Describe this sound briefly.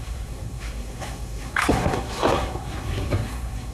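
Thin disposable gloves rustling and snapping as they are pulled onto the hands.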